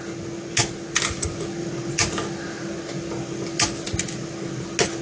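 Small side cutters snipping the excess capacitor leads off the back of a freshly soldered circuit board: a few sharp clicks, the loudest four spaced a second or more apart, over a faint steady hum.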